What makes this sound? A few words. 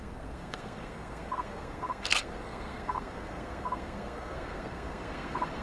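beep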